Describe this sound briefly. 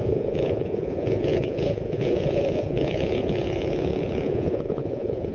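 Small engine running continuously under way as the vehicle is ridden, its note varying a little with throttle.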